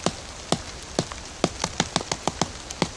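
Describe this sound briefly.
Fingers tapping on a hard, woody bracket fungus growing on a dead birch branch, giving sharp little knocks.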